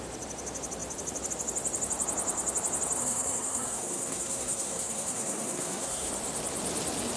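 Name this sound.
insect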